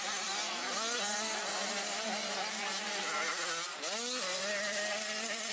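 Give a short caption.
Small 65cc two-stroke motocross bike engines revving up and down as the bikes ride the track.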